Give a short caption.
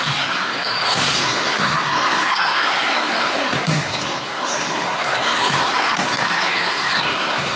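Indoor volleyball game sound in a large gym: players and spectators calling and shouting, with sharp smacks of the ball being hit.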